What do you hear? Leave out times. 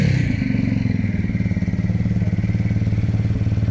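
TVS Ronin's 225cc single-cylinder engine idling with a deep exhaust thump, its throttle blipped several times.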